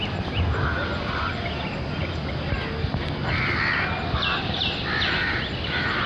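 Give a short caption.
Birds calling in runs of short repeated notes, with a few sharp clicks.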